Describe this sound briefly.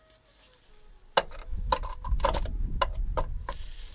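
Cordless drill-driver unscrewing a fastener on a van's chassis: a few clicks and short trigger bursts.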